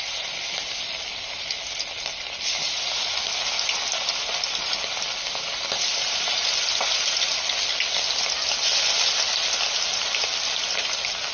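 Hot oil in a kadhai sizzling as masala-coated pieces are dropped in to deep-fry. The sizzle starts abruptly just after the start and carries on as a steady hiss with scattered sharp pops.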